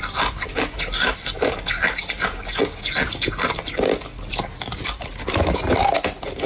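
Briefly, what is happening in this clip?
Hard ice cubes crunching and cracking: cubes bitten and chewed, and connected cubes snapped apart, close to the microphone. A dense, continuous run of sharp cracks and crackles.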